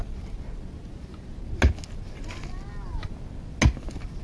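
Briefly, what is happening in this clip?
Pickaxe striking dry, stony earth.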